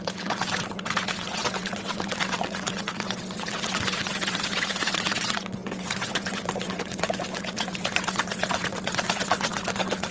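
Liquid sloshing and splashing inside a lidded smoothie shaker bottle shaken rapidly and continuously, mixing freeze-dried smoothie powder into water. A steady low hum runs underneath.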